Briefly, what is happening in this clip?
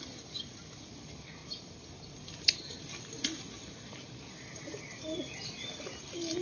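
A flock of feral pigeons.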